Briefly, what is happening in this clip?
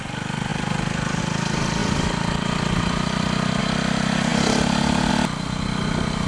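125cc motorcycle engine running while riding, its pitch stepping up and down several times.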